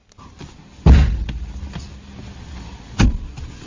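Seat mechanism of a Toyota Fortuner's rear seat being worked by hand: a heavy thump about a second in, then a sharp click about two seconds later as the seatback is unlatched and tilted.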